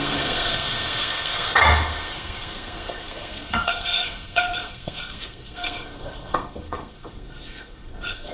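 Sizzling from the hot wok, then one loud clank about one and a half seconds in as the pan is taken off the burner. After that, a spatula taps and scrapes along the non-stick wok as the food slides into a glass dish, a string of short clicks and scrapes.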